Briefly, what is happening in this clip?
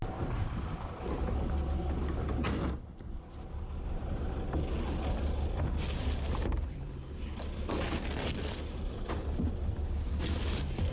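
EZ Pack rear-loader garbage truck running close by with a steady low rumble, under repeated knocks and clatter of plastic wheeled trash carts being handled and emptied into the hopper.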